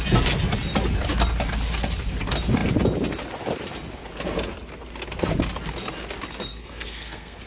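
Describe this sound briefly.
UAZ 452 van driving slowly down a rough dirt track: a steady low engine and drivetrain rumble under frequent knocks and rattles from the body and loose items as it goes over bumps.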